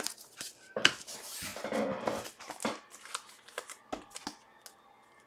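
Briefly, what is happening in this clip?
Trading cards and their packaging handled on a table: scattered light taps and clicks.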